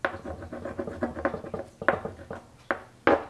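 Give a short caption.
Stabilo Woody crayon scribbling and scratching across the waxy surface of a cold wax and oil painting: clusters of quick strokes with short pauses.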